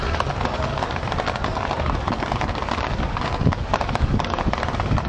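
Fireworks bursting overhead: a dense, continuous crackle of many sharp pops, with a few louder bangs about four seconds in.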